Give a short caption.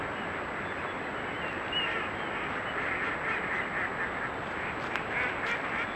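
A large flock of ducks calling continuously, many voices overlapping into one steady chorus.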